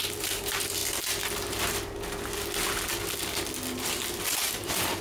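Thin plastic packaging bag crinkling and rustling in irregular bursts as hands open it and work it off its contents. It is loudest at the start, about a second in and again about four and a half seconds in.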